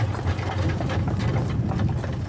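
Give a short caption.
A horse's hooves clip-clopping steadily on a paved road as it pulls an open horse-drawn cart, with the cart's wheels rumbling along underneath.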